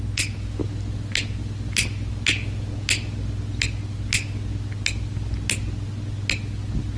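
Small round rocker switch, wired inline on a power cord, clicked on and off over and over by a thumb: about a dozen sharp clicks, one every half-second to three-quarters of a second.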